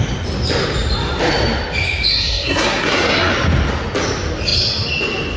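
Squash rally: the ball smacking off rackets and the court walls, with several short, high squeaks of court shoes on the floor and a strong hit about three seconds in, in a reverberant hall.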